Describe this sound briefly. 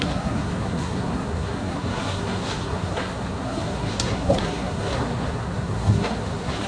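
Carbon fiber cloth rustling as it is lifted, shifted and laid over a hood mold.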